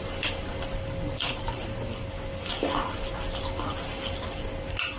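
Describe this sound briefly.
Close-up biting and chewing of a crisp-baked flatbread sandwich stuffed with vegetables (cai jia mo): sharp, irregular crunches of the crust and wet mouth sounds as it is chewed.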